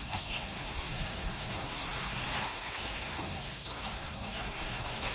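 Crickets chirring in a steady high buzz, with a brief rustle of a bundle of leafy sorghum fodder stalks being handled about three seconds in.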